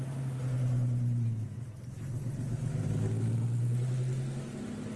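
Chrysler Valiant Pacer's 245 Hemi inline six-cylinder engine running with a steady low note that dips briefly about two seconds in, then picks back up.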